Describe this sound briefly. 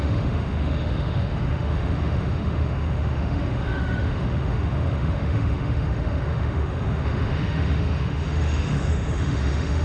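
Long freight train rolling past, a steady heavy rumble of wheels on rail.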